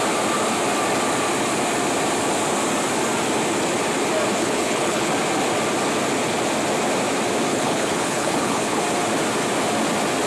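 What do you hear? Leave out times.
Goss 4000 web offset printing press running at speed.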